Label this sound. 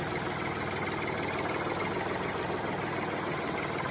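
model tractor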